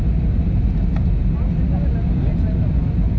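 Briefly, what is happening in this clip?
Jet airliner cabin noise during the descent to land: a steady, deep rumble of the engines and rushing air, heard from a window seat.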